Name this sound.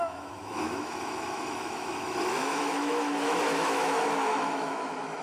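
drag car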